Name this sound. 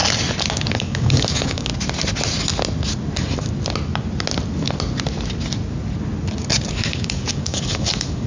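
paper wrapper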